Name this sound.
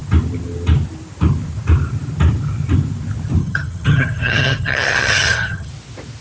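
breathing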